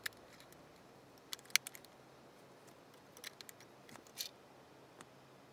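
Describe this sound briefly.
Lego plastic bricks clicking and snapping as pieces are pressed onto a model locomotive's underframe and handled. Irregular sharp clicks come singly and in quick clusters.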